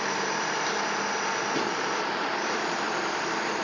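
An engine running steadily, a constant drone that neither rises nor falls.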